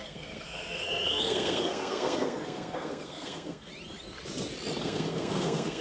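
1/8-scale brushless RC monster truck driving hard over dirt, its electric motor whining up in pitch as it accelerates, about half a second in and again near the end, over rough tyre-and-dirt noise and wind on the microphone.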